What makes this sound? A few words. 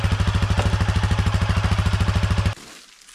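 dirt bike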